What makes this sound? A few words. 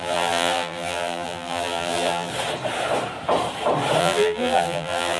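plaster screeding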